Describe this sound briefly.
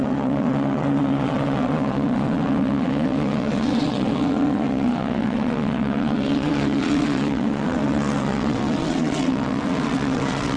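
A pack of oval-track stock cars racing past at speed, their engines blending into one continuous drone that rises and falls in pitch as the cars go by.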